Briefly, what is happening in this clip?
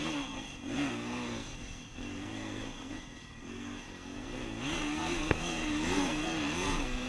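Yamaha WR250R's single-cylinder four-stroke engine revving up and falling back over and over as the bike is ridden over rough dirt trail.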